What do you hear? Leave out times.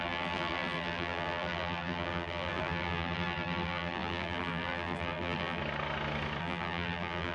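Police helicopter flying very low overhead, its rotor and engine noise loud and steady.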